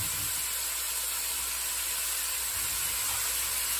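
Sliced bitter melon sizzling in hot oil in a frying pan: a steady frying hiss.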